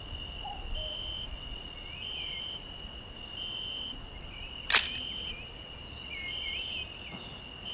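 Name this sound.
camera shutter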